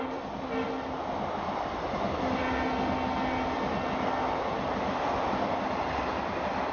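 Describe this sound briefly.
WDG-4 diesel locomotive's horn sounding.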